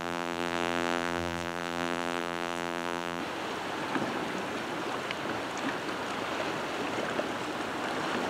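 Calm sea water washing and lapping among shoreline rocks: a steady, faint rush with a few small ticks of water here and there.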